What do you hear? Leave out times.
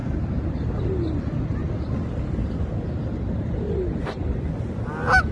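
Canada geese honking.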